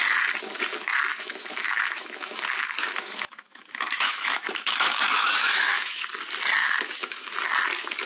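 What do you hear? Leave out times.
Dry, brittle soap flakes and shards crushed and crumbled between the hands: a dense crunching and crinkling that comes in several stretches, split by short breaks.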